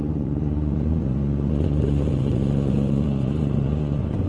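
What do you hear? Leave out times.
2019 Triumph Street Scrambler's 900 cc parallel-twin engine idling with a fast, even exhaust beat.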